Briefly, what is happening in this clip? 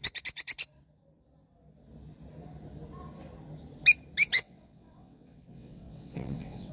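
Rosy-faced lovebirds calling in a cage.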